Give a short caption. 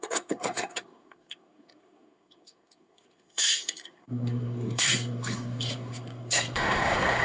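Metal parts and hand tools clicking, knocking and scraping on a workbench while a spot welder is taken apart.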